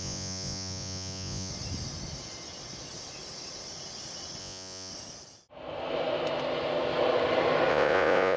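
LNER Class 801 Azuma electric train pulling out of the platform, a steady hiss and rumble that slowly fades. After a sudden break a little past halfway, an LNER Class 91 electric locomotive and its coaches approach at speed, growing steadily louder with a steady whine.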